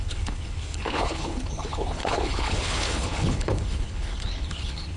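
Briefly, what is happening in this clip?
Steady low wind rumble on the camera microphone over a kayak out on the water, with birds chirping from the wooded shore.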